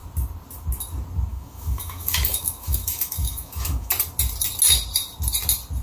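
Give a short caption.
Handling noise from rigging a speargun with stiff monofilament line: scattered small clicks, taps and rustles as the line is threaded and the gun and its metal clip swivel are moved.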